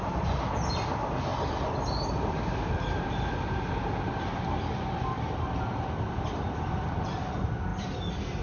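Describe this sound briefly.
Interior of an SMRT C751B metro car running on the track: a steady low rumble of wheels and running gear, with a whine that slowly falls in pitch, and occasional clicks.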